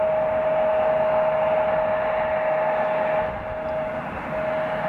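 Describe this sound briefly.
Embraer E175 airliner's twin turbofan engines whining at low taxi power.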